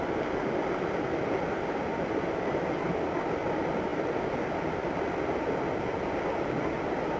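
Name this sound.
ambient noise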